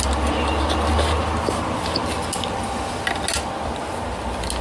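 Scattered sharp metallic clicks as pliers and the metal mounting plate of an old NuTone bathroom fan motor are handled, the loudest a quick pair about three and a half seconds in, over a low rumble from the handling.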